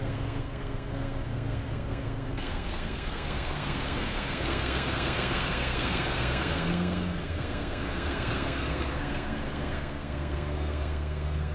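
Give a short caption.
Small boat's outboard motor running under way, with wind and water rushing past the hull.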